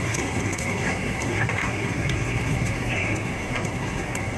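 Breaded chicken-and-potato kababs sizzling in shallow oil in a frying pan, the oil crackling steadily, with a few clicks from a metal spatula against the pan about one and a half seconds in as a kabab is lifted out.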